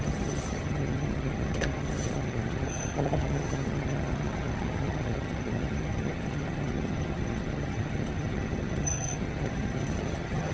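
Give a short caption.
Steady low engine and road noise heard from inside a car's cabin as it drives slowly through a turn at an intersection.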